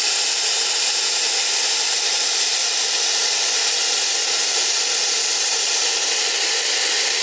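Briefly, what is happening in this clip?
Plasma cutter (Longevity Innovator 255i) cutting through a steel wheel rim: a loud, steady hiss with a buzzing edge.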